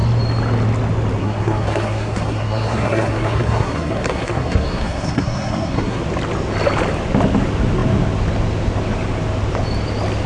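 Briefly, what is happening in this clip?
Canoe paddle strokes through flood water, with a dozen or so sharp knocks and splashes at irregular intervals.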